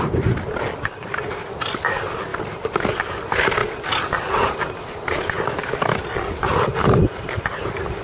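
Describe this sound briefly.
Long-distance ice skates on clear lake ice.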